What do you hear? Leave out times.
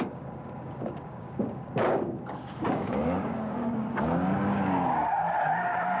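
Commer van pulling away: a few clicks and knocks of the door and controls.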